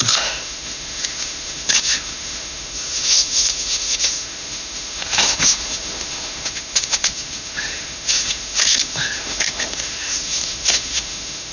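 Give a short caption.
Knife blade chipping and scraping at very hard-packed dirt around a buried glass bottle.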